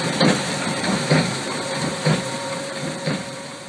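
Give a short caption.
Helsinki metro train running on open track, heard from inside the front car: steady rumble with a faint hum, and a run of wheel knocks over rail joints and points.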